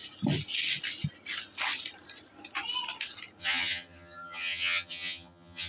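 Scissors snipping through several layers of folded newspaper, a series of short irregular cuts with paper rustling between them.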